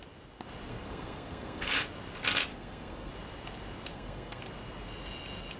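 Small plastic LEGO pieces clicking together as they are handled and pressed into place by hand. There is one sharp click about half a second in, two louder clattery clicks around two and two and a half seconds in, and a few faint ticks later.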